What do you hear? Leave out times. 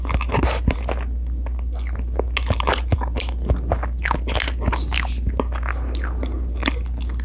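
Close-miked mouth sounds of someone chewing soft cheesecake eaten from a wooden spoon: many short clicks and smacks scattered unevenly.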